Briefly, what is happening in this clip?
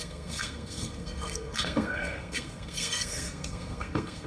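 A metal spoon scraping and clinking on a black sizzling plate as the last of the chicken sisig is gathered up.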